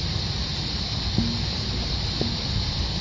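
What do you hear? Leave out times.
Steady high-pitched insect chorus, cricket-like, with a low rumble of wind or handling underneath and a few faint clicks.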